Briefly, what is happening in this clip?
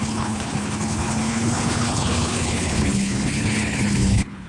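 Opel Frontera 2.0i's two-litre petrol four-cylinder engine running at low revs as the SUV crawls closer over a muddy track, growing steadily louder with small rises and falls in pitch.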